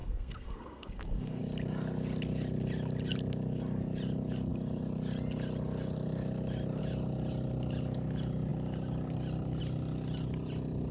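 Boat engine running at a steady pitch. It starts abruptly about one and a half seconds in and holds level, with scattered light ticks over it.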